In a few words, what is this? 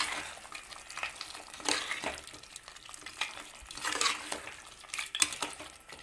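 spoon stirring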